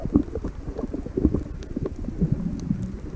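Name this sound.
water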